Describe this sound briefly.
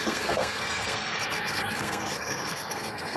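Hornby OO gauge GWR Dean Single model locomotive and coaches running past on the track: a steady electric motor whir, with occasional faint clicks from the wheels over the rail joints.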